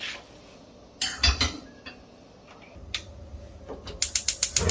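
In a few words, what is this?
gas stove igniter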